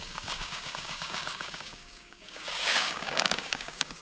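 Small 2 mm fishing pellets poured from a plastic bag into a plastic pellet sieve, a dense pattering rattle that thins out after about two seconds. About three seconds in the plastic bag rustles briefly, followed by a few light clicks.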